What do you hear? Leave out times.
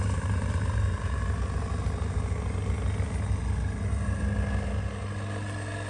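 Gas-powered hedge trimmer running as it shears a shrub.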